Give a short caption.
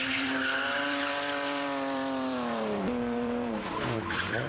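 BMW E36 3 Series cars drifting, the engine revs climbing and falling again and again as the rear tyres spin and squeal.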